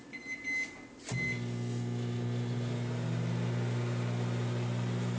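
Microwave oven keypad beeping about five times as the cook time is entered, then the oven starting with a clunk and running with a steady low hum.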